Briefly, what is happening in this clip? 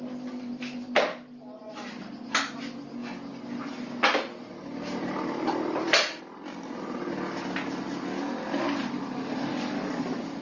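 Plywood cabinet panels knocking against each other and on a wooden worktable as they are handled and set down.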